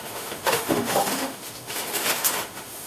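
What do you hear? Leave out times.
Handling noise from plastic tackle packages and a cardboard box being rummaged through: scattered rustles, light knocks and clicks.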